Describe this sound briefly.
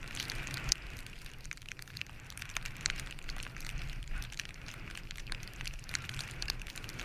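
Skis hissing and swishing through deep powder snow on a downhill run, the hiss swelling and easing with each turn, over a steady low rumble and scattered ticks of snow spray.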